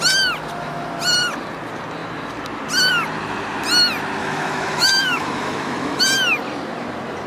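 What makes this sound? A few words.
kitten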